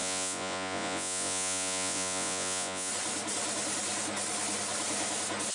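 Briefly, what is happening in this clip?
Compressed-air paint spray gun hissing steadily as it sprays paint, broken by many brief gaps.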